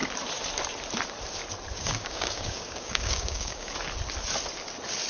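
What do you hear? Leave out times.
A wild horse grazing close by: irregular crisp crunching and tearing of grass and brush as it bites and chews.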